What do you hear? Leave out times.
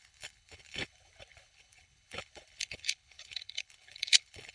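Soft lapping and trickling of water against the side of a small boat, quiet throughout.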